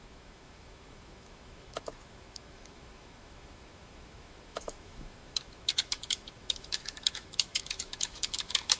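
A few single clicks, then a quick run of typing on a computer keyboard starting a little past halfway.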